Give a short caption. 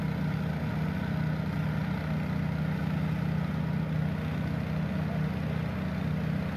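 Small petrol engines of portable water pumps running steadily at constant speed, pumping water out of a flooded barge.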